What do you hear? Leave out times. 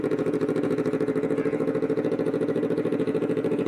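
Kawasaki Ninja 250 parallel-twin engine idling steadily through an aftermarket TOCE twin-outlet slip-on muffler, with a loud, aggressive exhaust note.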